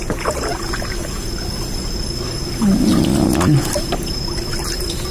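Shallow, muddy water sloshing and splashing as someone wades and gropes through it by hand, with two louder swells, one at the start and one about two and a half seconds in, and scattered small splashes and drips.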